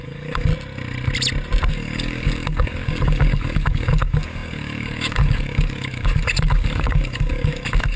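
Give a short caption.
Dirt bike engine running while riding a motocross track, heard from a helmet-mounted camera, with many sharp knocks and clatters from the bumps.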